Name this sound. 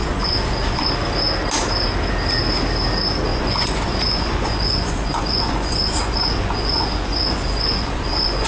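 cricket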